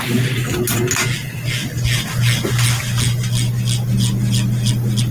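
Two sharp clicks of a ceiling fan's pull-chain switch about a second in. Then the cheaply made mid-2000s ceiling fan runs with a steady motor hum and a light tick about three times a second.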